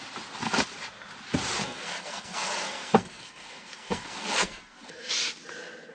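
Rustling of clothes and bedding with about five sharp knocks and clunks spread through, as someone gets dressed and moves about inside a truck cab.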